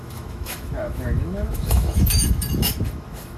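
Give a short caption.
Scattered clicks and light metallic clinks of a Subaru CVT valve body and its transmission solenoids being handled on a bench.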